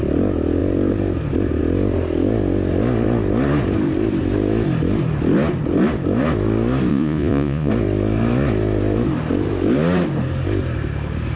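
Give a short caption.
Dirt bike engine revving up and down continuously as it is ridden hard along a rough trail, with clatter from the bike over the uneven ground.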